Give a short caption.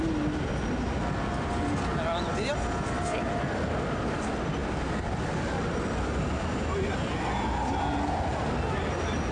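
Busy city street ambience: a steady din of many people's voices mixed with traffic noise.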